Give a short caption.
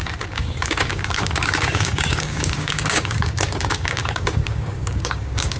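Thin clear plastic blister packaging crinkling and crackling as it is peeled and pulled away from a cardboard toy card, a dense run of irregular little clicks and rustles.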